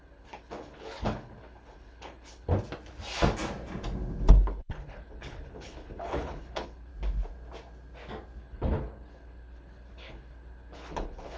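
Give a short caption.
Scattered clunks, knocks and rustles of things being handled and dropped into a metal step trash can, its lid opening and closing.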